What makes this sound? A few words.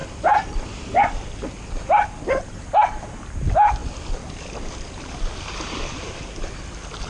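animal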